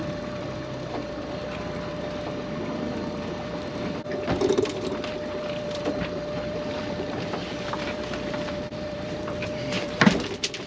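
Small fishing boat's machinery running with a steady whine over a haze of wind and water noise, with a couple of sharp knocks on deck, the second near the end.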